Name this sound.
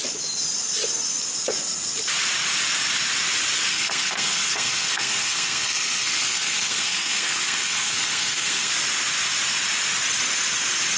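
knife chopping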